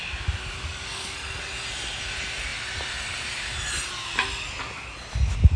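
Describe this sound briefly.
Footsteps and phone-handling thumps while walking outdoors.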